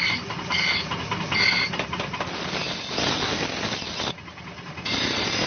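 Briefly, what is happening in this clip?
Steel axe head pressed against a spinning abrasive grinding wheel: a loud, steady high-pitched grinding screech, broken again and again by short gaps.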